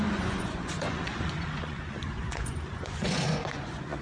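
A basketball bouncing on an outdoor court: sharp single thuds about a second and a half apart, then a louder, longer burst of noise a little after three seconds in.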